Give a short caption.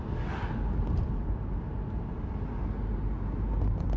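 Car cabin noise while driving: a steady low rumble of engine and tyres on the road. A few brief louder sounds rise above it from time to time.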